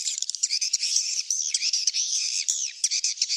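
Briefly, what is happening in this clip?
A mass of swiftlets twittering.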